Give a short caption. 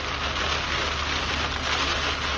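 Heavy rain beating steadily on a car's windshield and roof, heard from inside the moving car, over a low, steady rumble of tyres on the wet road.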